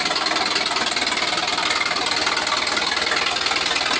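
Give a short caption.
Caterpillar Twenty-Five crawler tractor's four-cylinder gasoline engine running steadily as the tractor drives, with its steel tracks clanking.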